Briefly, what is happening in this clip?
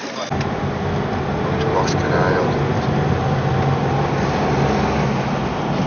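Steady low road and engine rumble of a car driving, heard from inside the cabin.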